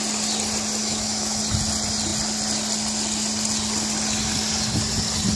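Steady rushing and splashing of a small garden waterfall pouring into a pond, with a steady low hum underneath.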